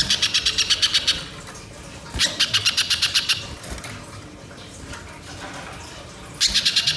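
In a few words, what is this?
spiderhunter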